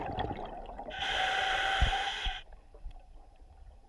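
Scuba diver breathing underwater through a regulator: a bubbling rush of exhaled air, then a hissing inhale of about a second and a half that cuts off abruptly.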